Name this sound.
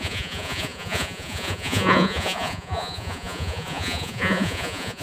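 animal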